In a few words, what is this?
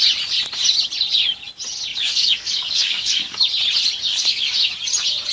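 birds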